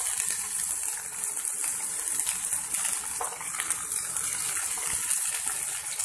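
Peeled almonds and raisins sizzling in hot oil in a non-stick frying pan: a steady high hiss with scattered light crackles.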